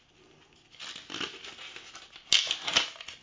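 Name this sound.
foil tray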